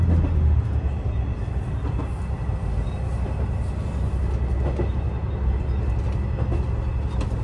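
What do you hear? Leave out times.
Cabin noise of a moving diesel railcar.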